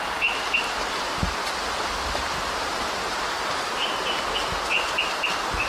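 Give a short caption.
Steady hiss of wind through wet forest foliage, with a small bird giving short high chirps: a few early on.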